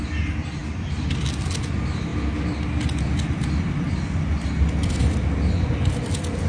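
Small kitchen knife cutting a green capsicum held in the hand, with a few faint crisp clicks of the blade scattered through, over a steady low hum.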